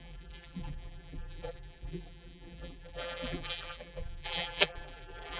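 Footsteps and handling noise from a handheld camera being carried through a trailer's interior: faint, irregular low knocks, with two sharp clicks near the end.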